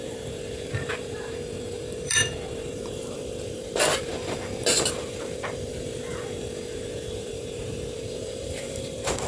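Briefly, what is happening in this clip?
Scattered light clinks and knocks of kitchenware, about eight in all.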